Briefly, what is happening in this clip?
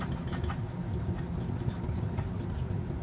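Wire whisk beating a liquid mixture in a glass bowl, its tines clicking rapidly against the glass, over a steady low hum.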